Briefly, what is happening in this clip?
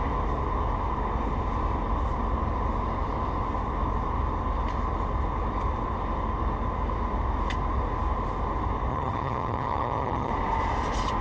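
Steady hum and rumble of a stopped car idling with the driver's window open, with a few faint clicks.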